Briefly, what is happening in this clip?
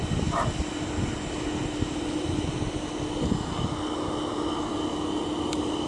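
A steady mechanical hum holding one pitch over a haze of background noise.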